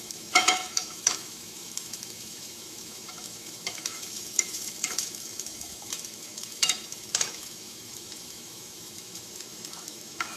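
Diced onion sizzling in hot oil in a frying pan, being sautéed toward golden brown. A wooden spatula stirs it, knocking and scraping against the pan now and then in sharp, irregular clicks, the loudest about half a second in.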